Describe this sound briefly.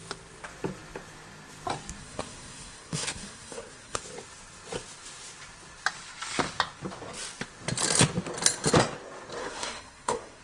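Cooked rice being scooped and turned with a rice paddle in a stainless steel colander.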